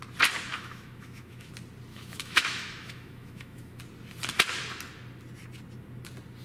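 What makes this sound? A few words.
page turning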